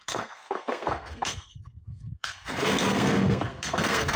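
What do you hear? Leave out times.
Rocks and gravel clinking and knocking against each other as they are picked up by hand, shovelled and tossed into a steel wheelbarrow and onto the pile.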